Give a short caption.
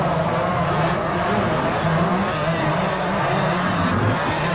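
A pack of 125 cc two-stroke motocross bikes racing, their engines revving up and down over one another in a wavering, overlapping buzz.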